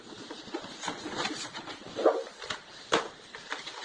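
Plastic and cardboard headphone packaging handled by hand: irregular crinkling and rustling with sharp clicks and knocks as the clear lid is worked off and the headphones are lifted out of their tray, the two loudest clicks a little past halfway.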